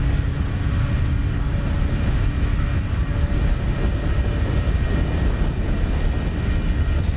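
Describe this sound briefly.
Train passing by: a steady, heavy low rumble of the rail cars rolling past.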